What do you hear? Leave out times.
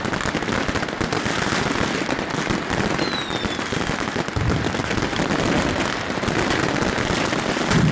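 A dense, unbroken barrage of New Year firecrackers and fireworks going off, rapid cracks and bangs overlapping.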